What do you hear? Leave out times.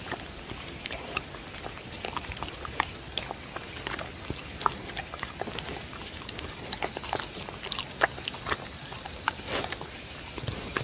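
A dog licking up and chewing soft cubes of tofu, boiled potato and egg yolk.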